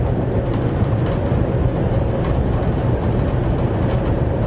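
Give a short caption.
Cabin noise inside a CRH high-speed train cruising at about 316–319 km/h: a loud, steady rumble and rush, heaviest in the low range, with no let-up.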